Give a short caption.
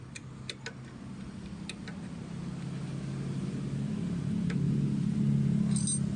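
Scattered small metal clicks and clinks from hand tools and bolts on a motorcycle's footrest and brake bracket.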